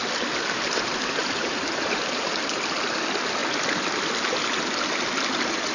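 Tiny, shallow mountain creek running over rocks in a small riffle close by: a steady, even rush of water.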